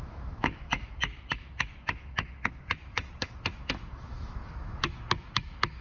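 Hammer tapping quickly on the top edge of a flat chrysotile-cement sheet standing on edge: a steady run of about a dozen sharp taps, a short pause, then five more.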